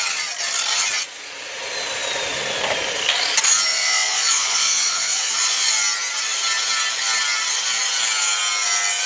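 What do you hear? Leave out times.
Angle grinder with an abrasive disc grinding a steel knife blank, a steady high grinding hiss.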